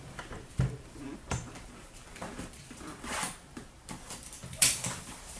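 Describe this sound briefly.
An Upper Deck retail box of hockey card packs being opened and its foil packs handled and stacked on a glass counter: cardboard and wrapper rustling, scraping and light taps.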